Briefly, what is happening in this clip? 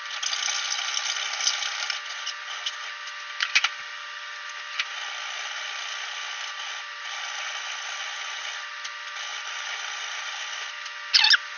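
Hand file and hand countersink tool scraping the edges of a 4140 steel bar to deburr it. The strokes come and go.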